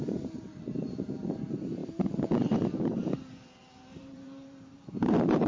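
Radio-control Slick 540 model airplane flying overhead, its motor and propeller giving a faint droning hum. Wind buffets the microphone in gusts, loudest from about four and a half seconds in.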